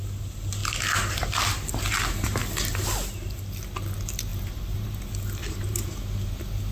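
Crisp, frying-pan-baked crust of a cheese and potato stuffed flatbread crackling as it is torn apart by hand. A burst of crunchy crackles lasts a couple of seconds, followed by fainter ones.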